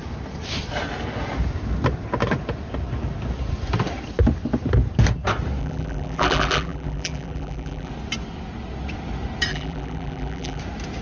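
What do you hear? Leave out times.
Pork and garlic cooking on a small griddle while metal tongs and kitchen scissors click against it as the meat is cut, over a steady low rumble.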